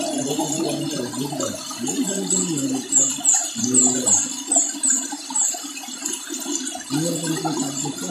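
River water running and churning as it pours into a dug pit in the gravel bank. Midway through, a quick run of about eight short, high, falling chirps sounds over it.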